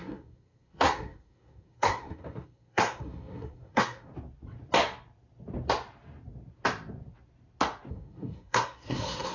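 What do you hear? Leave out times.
One person clapping slowly and steadily by hand.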